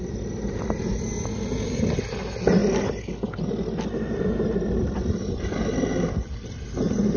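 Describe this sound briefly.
Traxxas E-Revo electric RC monster truck driving hard through snow, its motor whining up and down with the throttle.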